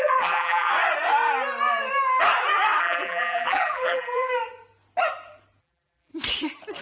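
Two huskies howling together, their overlapping voices gliding up and down in pitch, stopping about five seconds in. A few short, quieter sounds follow near the end.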